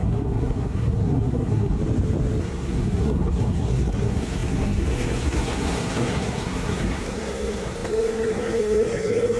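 Wind buffeting the microphone of a bicycle-mounted camera while riding, heard as a steady low rumble. About halfway through, a single steady hum comes in and grows louder toward the end.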